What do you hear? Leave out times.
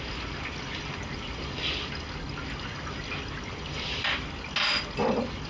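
Kitchen sounds of a hot drink being made: a few sharp knocks and clinks of a mug and cupboard.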